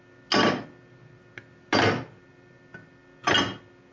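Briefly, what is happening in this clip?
Iron parts of an antique meat grinder clinking and knocking as they are set down one after another into a plastic tub and against each other with pliers: about eight separate, irregular clinks.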